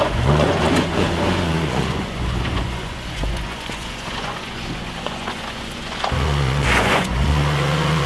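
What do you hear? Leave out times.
Range Rover Velar SUV engine running at low speed on a rough dirt trail, its pitch rising and falling several times as the throttle is worked over the ruts. Occasional short sharp knocks and crunches come from the tyres on the stony ground.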